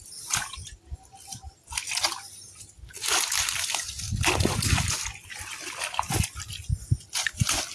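Rubber boots sloshing and splashing through shallow water and soft mud, in irregular steps that come thickest in the middle of the stretch and stop shortly before the end.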